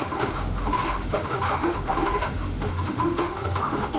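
Chopped garlic and green chillies frying in hot oil in a steel pan, sizzling and crackling steadily, with a metal ladle stirring and scraping against the pan.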